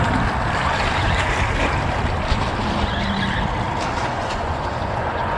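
Wind rumbling on the microphone over the steady wash of small sea waves against shoreline rocks.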